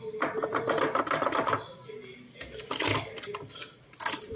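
Clicking and knocking of a loose inverter transformer, its pins snapped off, being lifted and moved against the circuit board and plastic enclosure, in quick clusters about half a second to two seconds in, again around three seconds and near the end.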